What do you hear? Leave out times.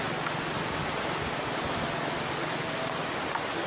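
Steady outdoor hiss of wind over open, rippling water.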